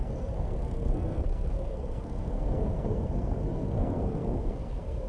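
Wind rumbling on the microphone of a camera carried on a moving bicycle, a steady low noise, with a few sharp clicks near the end.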